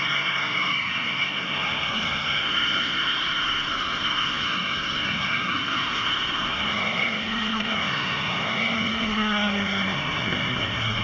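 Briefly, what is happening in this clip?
Yamaha R1 crossplane's inline-four engine ridden hard from on board, its pitch rising and falling with the revs.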